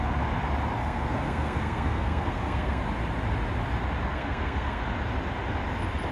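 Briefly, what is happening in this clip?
Jet noise from a Boeing 737-800's CFM56-7B turbofans as the airliner climbs away after takeoff: a steady low rumble with a hiss above it, slowly fading.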